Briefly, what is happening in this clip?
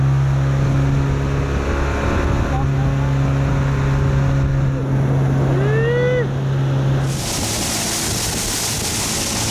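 Outboard motor of a small aluminium boat running at speed.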